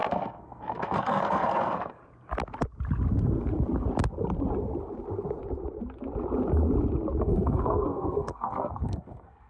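Shallow lake water sloshing and gurgling as a hand moves through it, with a few sharp clicks of plastic toy cars being handled.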